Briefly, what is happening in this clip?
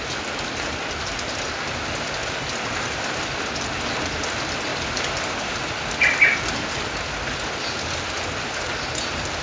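Steady rain falling on corrugated metal roofs.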